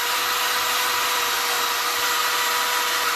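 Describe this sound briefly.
Wire wheel brush on a power tool spinning against cast copper bars and coins held in a vise, wire-brushing the dark scale off the fresh castings. A steady motor whine at one pitch under a continuous scratchy hiss.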